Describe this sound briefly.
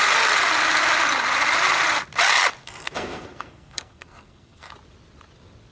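Corded electric drill boring into the metal steering head of a Yamaha XTZ motorcycle frame to make a hole for a grease nipple.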